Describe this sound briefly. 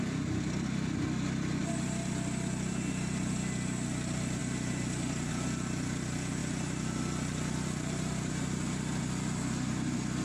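Woodland Mills HM122 portable bandsaw mill running: its small gas engine runs steadily under load while the band blade saws along a log, with a high hiss from the cut.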